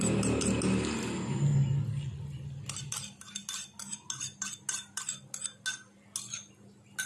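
Seasoning sauce poured from a small bowl into a frying pan of pork, then a spoon clinking and scraping against the white ceramic bowl in a rapid run of taps, about three or four a second, as the last of the sauce is knocked out.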